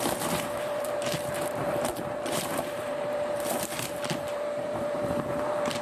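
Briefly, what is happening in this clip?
Vacuum cleaner running with a steady whine while its nozzle sucks up lint and small hard debris from carpet; the bits rattle and crackle up the hose wand in a continuous clatter of clicks.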